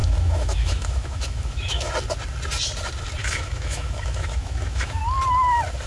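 Newborn kittens mewing with thin, faint squeaks. About five seconds in comes one longer mew that rises, holds and drops away, over a steady low rumble.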